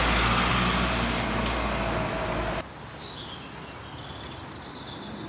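A loud, steady noise with a low hum cuts off suddenly about two and a half seconds in. After that, quieter outdoor background with birds chirping.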